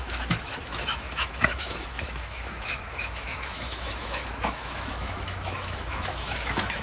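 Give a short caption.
American bully dogs panting, with scattered sharp knocks as they move about.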